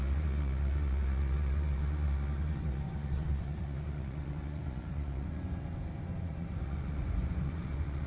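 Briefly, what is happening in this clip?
Dennis Trident double-decker bus's diesel engine and Voith DIWA automatic gearbox, heard from inside the bus while it drives along.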